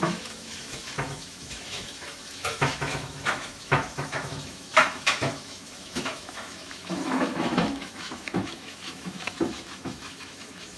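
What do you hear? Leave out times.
Fillet knife and hands working a walleye fillet on a cutting board: wet slapping and scraping of the fish flesh.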